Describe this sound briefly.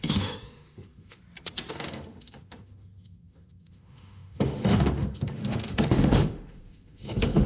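Tool and handling noise as a tractor seat's armrest is taken off: scattered clicks and knocks, with several longer bursts of cloth rustling as a jacket brushes against the microphone.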